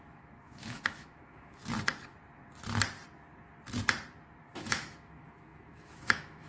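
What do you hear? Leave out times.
Kitchen knife chopping an onion on a plastic cutting board.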